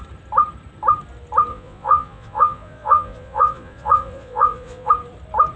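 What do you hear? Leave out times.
White-breasted waterhen (ruak-ruak) call.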